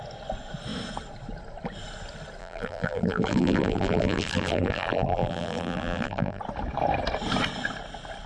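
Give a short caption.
Scuba regulator breathing underwater.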